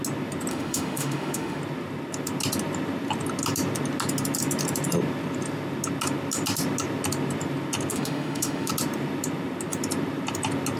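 Typing on a computer keyboard: irregular runs of keystroke clicks with short pauses between them, over a faint steady hum.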